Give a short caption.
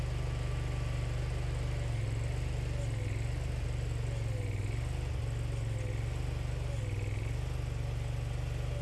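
Boxer 427 mini skid steer's Kohler 27 hp Command Pro V-twin engine running steadily, with a whine that repeatedly dips in pitch and recovers as the hydraulics take the load of a heavy log in the grapple.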